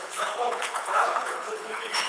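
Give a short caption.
Table tennis balls clicking against bats and tables in a large hall, many quick sharp ticks at an irregular rhythm, with players' voices in the background.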